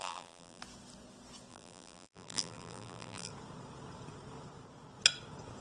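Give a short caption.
Scattered sharp clicks and taps of utensils against a stainless steel pot and glass dishes as thick taro cake batter is stirred and scooped, about half a dozen knocks over a faint background.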